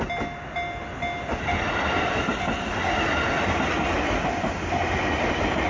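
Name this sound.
level crossing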